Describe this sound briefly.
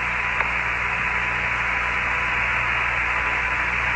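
Static hiss of an open Apollo air-to-ground radio channel, steady and narrow-band like a radio link.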